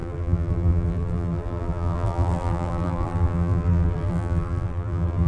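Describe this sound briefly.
Car driving at road speed: a steady low rumble of engine, tyre and wind noise.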